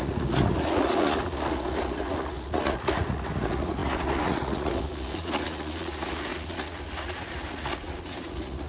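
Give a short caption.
Snowboard sliding and carving down a groomed slope, its base and edges scraping steadily over the snow, with wind buffeting the phone's microphone in a low rumble.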